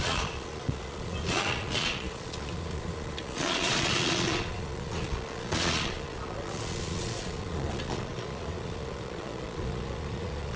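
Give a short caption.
Pliers and hands working on a rear drum brake's shoe and spring hardware: sharp metal knocks and clinks at irregular intervals.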